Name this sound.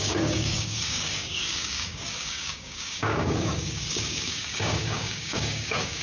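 frying pan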